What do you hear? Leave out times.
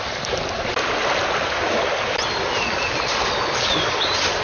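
Forest ambience: a steady soft hiss with scattered faint bird chirps.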